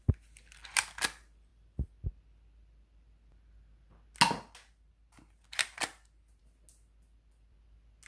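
Monica XD40 spring air-cocking airsoft pistol being fired, a series of sharp snaps a few seconds apart, with fainter clicks and knocks in between.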